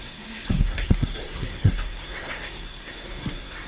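A few low, dull thuds about a second in, with faint voices from the class answering a question.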